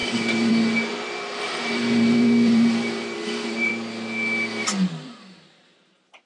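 Vacuum cleaner running as it is pushed back and forth over carpet, its hum swelling and easing with the strokes. About four and a half seconds in it is switched off with a click, and the motor winds down, falling in pitch until it stops.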